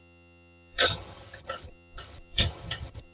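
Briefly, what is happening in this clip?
Scattered sharp clicks and knocks of hands working at a car door's side-mirror mount and wiring harness.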